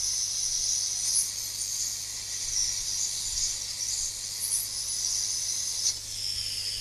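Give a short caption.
Steady high hiss with faint irregular crackle as flux-coated pins of a surface-mount Super IO chip are reflowed during resoldering.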